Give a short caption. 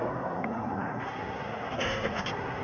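Steady outdoor background noise picked up by a camcorder's microphone.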